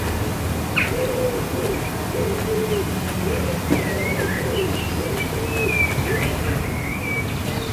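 Birds calling: a string of short, low calls that rise and fall, joined from about four seconds in by higher warbling calls, over a steady low hum. A single click sounds about a second in.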